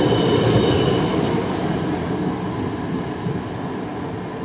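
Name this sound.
tram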